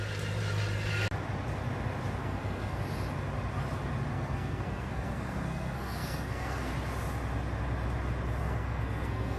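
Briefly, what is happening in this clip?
Diesel engine of a Freightliner Century Class tractor unit idling steadily.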